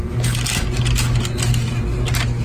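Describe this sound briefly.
Table knife spreading butter over frozen dinner rolls on a parchment-lined sheet pan: faint scrapes and a few small clicks, over a low steady hum.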